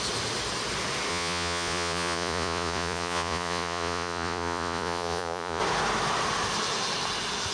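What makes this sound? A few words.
vehicle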